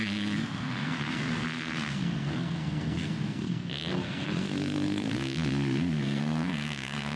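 Motocross bike engines running on the track, revving up and down over and over as the throttle is worked, with a brief hiss about three and a half seconds in.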